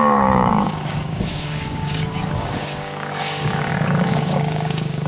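Cape buffalo bellowing in distress: a long drawn-out call fades out about a second in and another begins near the end, with lower, rougher growling and scuffling in between.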